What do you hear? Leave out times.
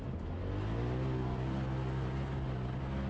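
Straight-piped Polaris RZR turbo side-by-side engine running hard under load, holding steady revs.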